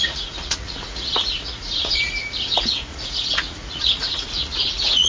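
Many small birds chirping and twittering without a break, with a few sharp clicks scattered through it.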